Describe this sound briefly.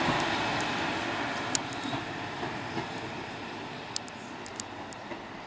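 Class 150 Sprinter diesel multiple unit pulling away from the platform.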